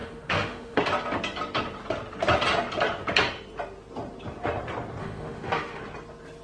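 Kitchen cupboard doors and drawers being opened and closed, a quick run of knocks and clatters that is loudest in the first half.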